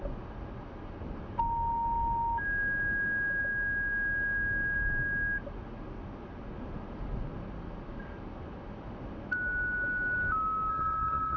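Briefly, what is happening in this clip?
Two-tone sequential pager tones from a scanner radio, the alert for a fire/EMS dispatch.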